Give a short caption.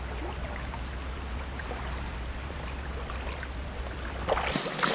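River current running steadily past.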